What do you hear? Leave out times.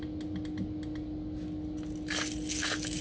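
Salt and pepper being dispensed over raw asparagus and green beans.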